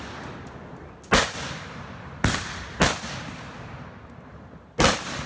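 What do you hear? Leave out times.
Consumer aerial fireworks going off in quick succession.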